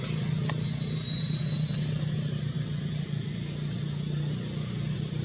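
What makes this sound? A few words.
engine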